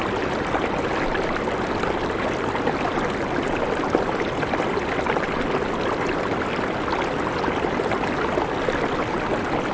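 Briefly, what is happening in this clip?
River water flowing past the bank: a steady, even rush that does not change.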